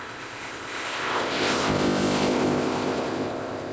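Sea surf breaking on the shore: a rush of wave noise that swells about half a second in, peaks, and then slowly ebbs.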